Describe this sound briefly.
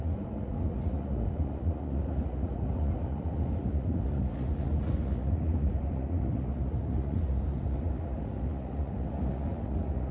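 V3A-2010-CA articulated tram heard from inside the car while running along the track: a steady low rumble of wheels and running gear.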